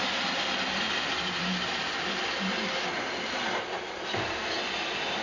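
iRobot Roomba 630 robot vacuum running, a steady hiss from its vacuum motor and brushes, with a single knock a little past three-quarters of the way through.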